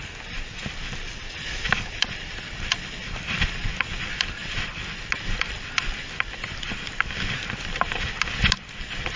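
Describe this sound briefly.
Skis running down chopped-up off-piste snow, with a steady hiss and irregular sharp clicks and knocks.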